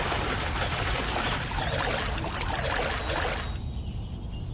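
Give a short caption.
Water trickling and splashing, as from a small lift net being raised out of a shallow pond.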